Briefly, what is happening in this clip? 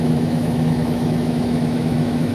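Steady low mechanical hum with a constant pitch and nothing else happening.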